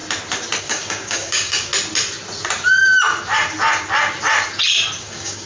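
Javan myna (jalak kebo) calling. First comes a quick run of short, noisy notes, about five a second. About two and a half seconds in there is one clear whistled note, and then slower notes follow, ending on a louder one near the end.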